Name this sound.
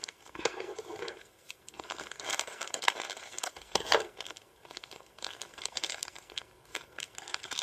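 plastic bag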